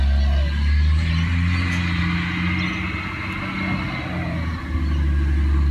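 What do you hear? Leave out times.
Garbage truck's diesel engine running, a low steady rumble with a faint whine above it.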